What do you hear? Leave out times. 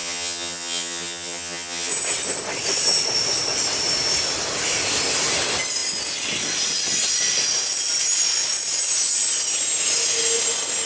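Double-stack intermodal well cars rolling past on the rails with a steady rumble and clatter, and high-pitched wheel squeal that comes and goes and shifts in pitch.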